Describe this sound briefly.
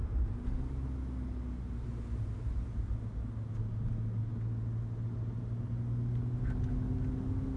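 BMW Z1's 2.5-litre straight-six engine running with a steady low note.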